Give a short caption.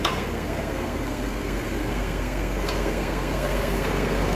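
TIG welding arc burning steadily, a soft even hiss over a low electrical hum.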